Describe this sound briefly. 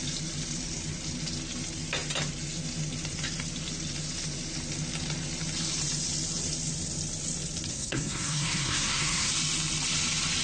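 Bone-in Angus beef steak sizzling in oil and fat in a cast-iron skillet.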